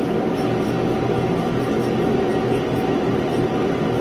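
Portable tank-fed shop heater running with a steady, loud roar.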